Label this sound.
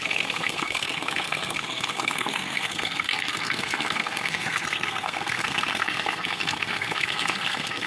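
outdoor ambience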